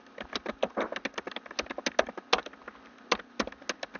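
Typing on a computer keyboard: quick, irregular keystroke clicks, several a second, as a line of text is typed.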